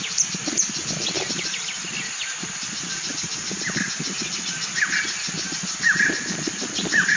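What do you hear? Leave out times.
Natural outdoor ambience of insects trilling steadily.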